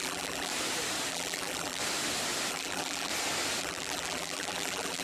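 Steady rushing roar of the Tumpak Sewu waterfall carried up from the gorge below, an even wash of falling water that holds the same level throughout.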